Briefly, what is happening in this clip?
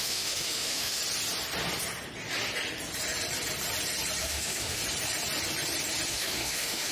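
Automatic chain-link fence-weaving machine running with a loud, steady mechanical rushing noise. The noise breaks briefly.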